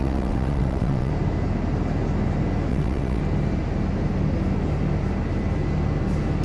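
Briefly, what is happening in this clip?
Diesel engine of a double-decker tour bus idling close by: a steady low rumble.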